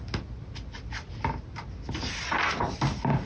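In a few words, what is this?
book page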